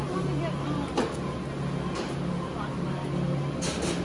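Steady low hum from a supermarket's refrigerated dairy case, with a single sharp knock a little over a second in.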